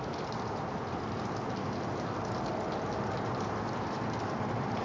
Soundscapes > Urban
In the middle of the night, it's raining and there is light traffic. Very normal in my neighborhood.
cars, soundscape, drip, traffic, night, rain, relaxing, ambience, city, urban, street, wet, field-recording